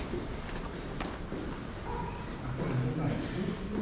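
Indistinct voices of people talking, with a few sharp footsteps of shoes on a tiled floor near the start.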